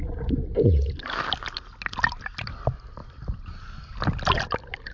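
Water sloshing and gurgling against a waterproof camera as it is moved underwater and up through the choppy surface beside a boat hull, with bubbly crackles and splashes and a low churning rumble.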